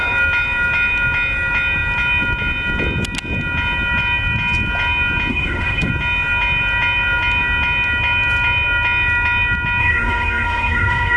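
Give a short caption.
Railroad crossing bells ringing continuously, with the low rumble of trains on the line underneath.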